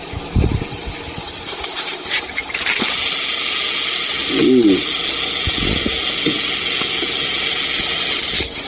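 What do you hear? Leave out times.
Chicken pieces sizzling in a metal pot on the stove, a steady hiss, with a metal spoon stirring and scattered clinks and knocks of the spoon against the pot and bowl.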